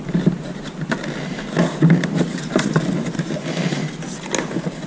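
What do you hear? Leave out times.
Plastic trim and an air filter housing knocking and clicking as they are handled and fitted.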